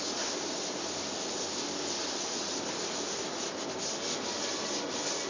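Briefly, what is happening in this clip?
Whiteboard duster rubbing across a whiteboard, erasing marker writing: a continuous dry scrubbing made of quick back-and-forth strokes.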